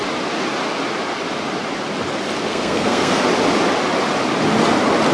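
Ocean surf washing onto a beach: a steady rushing hiss that fades in and grows gradually louder.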